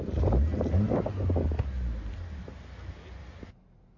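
Wind rumbling on the microphone outdoors, with indistinct voices over it; it cuts off suddenly near the end.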